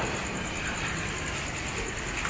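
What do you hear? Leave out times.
Powder of an unwrapped Diwali 'atom bomb' firecracker burning.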